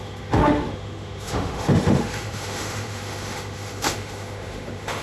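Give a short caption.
Handling knocks and paper rustle at a steel prep counter while a whole salmon is wiped down with a paper towel.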